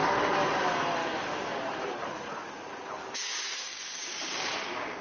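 Front-loader garbage truck (MacDonald Johnston MNL body on a Mitsubishi FUSO) running its engine and hydraulics as the front arms lift a steel bin, with a faint whine that falls in pitch. About three seconds in, a sudden loud hiss of compressed air starts and fades out over about a second and a half.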